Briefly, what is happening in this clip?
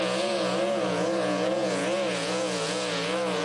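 Modified four-wheel-drive pulling trucks' engines at full throttle under load. The first winds up and holds a rapidly wavering high pitch.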